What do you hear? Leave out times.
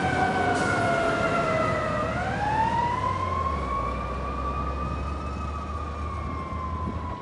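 Fire engine siren wailing as the truck drives away.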